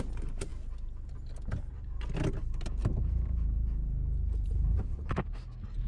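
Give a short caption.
Low steady rumble of a car heard inside the cabin.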